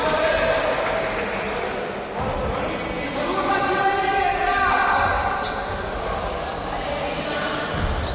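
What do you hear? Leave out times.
Basketball game in a large, echoing gym: the ball bouncing on the hardwood floor and players and coaches shouting.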